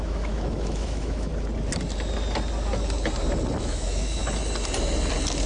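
Electric fishing reel winding line: a high, steady whine with light ticking starts about one and a half seconds in and runs on, over the boat's steady low rumble.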